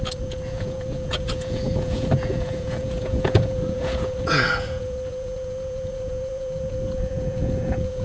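A steady single high tone over an uneven low rumble, with a few sharp clicks and a brief rustle about four seconds in.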